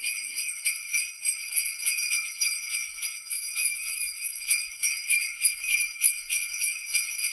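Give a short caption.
Sleigh bells shaking without pause, a dense, bright, steady jingling that cuts off suddenly.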